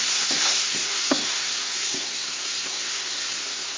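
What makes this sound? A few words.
sizzling pan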